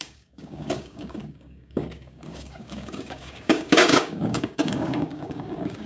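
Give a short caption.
Clear packing tape pulled off its roll again and again in noisy strips.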